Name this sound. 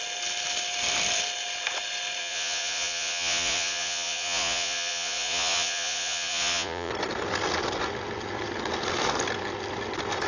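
drill press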